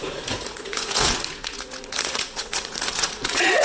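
Gift packaging being handled and unwrapped: a run of crinkles and rustles, with one louder crinkle about a second in.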